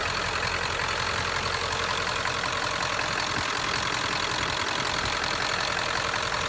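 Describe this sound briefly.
1996 Ford F-250's 7.3 L Power Stroke turbo-diesel V8 idling steadily.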